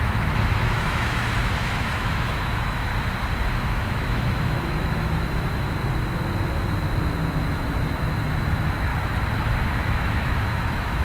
little forest near the street with bugs
walking around little forest near the street
field-recording, ambience, traffic, forest